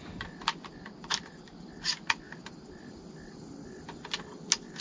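Shotgun being reloaded: a series of sharp, irregular metallic clicks as shells are handled and pushed into the gun. Crickets chirp faintly and steadily underneath.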